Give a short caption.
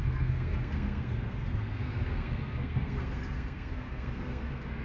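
Engine of a Mercedes-Benz O500U city bus, its OM936LA six-cylinder diesel with Voith DIWA.6 automatic gearbox, heard from inside the cabin as a steady low rumble.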